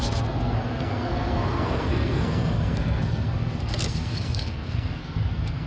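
A steady low engine hum runs throughout, with a few light clicks and scrapes from the oil dipstick being drawn out of its tube.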